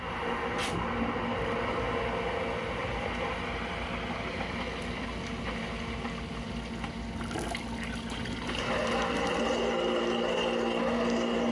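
A 1/4 HP submersible utility pump running in a tub of water, pushing it up through the outboard's cooling water jacket, with a steady hum and a click about half a second in. About eight and a half seconds in it grows louder, with more rushing water.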